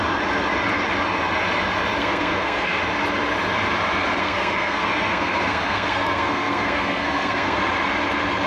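Boeing 747-400's four turbofan engines idling with the jet standing still: a steady, unchanging rush with several held tones running through it.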